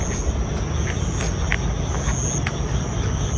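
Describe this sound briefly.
Night insects chirring steadily in a high, wavering band, over a continuous low rumble, with scattered faint clicks.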